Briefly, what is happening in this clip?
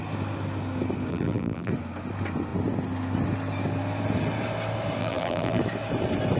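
Bobcat S130 skid-steer loader's diesel engine running under load as it digs and carries soil.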